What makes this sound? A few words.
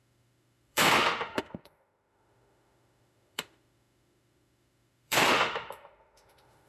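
pistol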